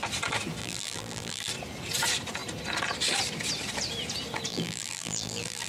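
A long fishing pole being pulled in hand over hand, making a string of short swishes and scrapes about every half second to second.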